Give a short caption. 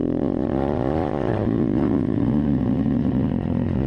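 Single-cylinder four-stroke engine of a 125cc Welsh Pit Bike running under load off-road, its revs rising and falling.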